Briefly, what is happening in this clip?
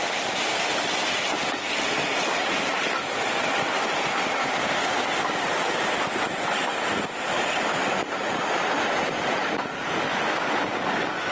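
Class 52 'Western' diesel-hydraulic locomotive D1010, with twin Maybach engines, running at the head of a train, heard from an open carriage window among rushing wheel and rail noise.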